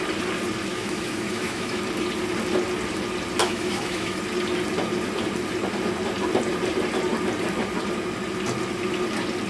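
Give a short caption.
Water running steadily.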